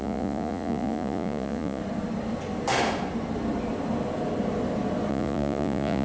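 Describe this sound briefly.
Cremator door mechanism.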